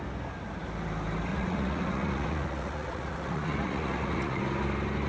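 1994 Kenworth T800 truck tractor's diesel engine running as the truck drives slowly, its engine note climbing a little about two-thirds of the way through.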